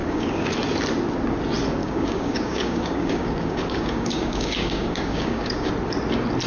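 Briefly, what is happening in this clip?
Close-up eating sounds: biting and chewing sauce-coated corn on the cob, with frequent short wet mouth clicks and smacks over a steady low hum.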